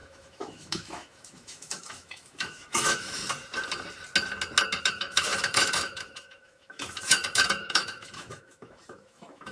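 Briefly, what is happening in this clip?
Hardware on a light bar and its mount being handled and adjusted: bursts of rapid clicking, ratcheting and light rattling, with a few short pauses.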